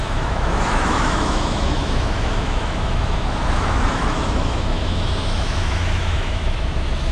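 Vehicle driving on a city road: a steady low rumble of engine and tyres, with the rushing sound of passing traffic swelling about a second in and again around four seconds in.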